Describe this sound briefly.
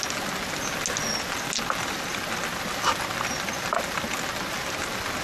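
Scattered light clicks and taps of mussel shells being handled and opened by hand.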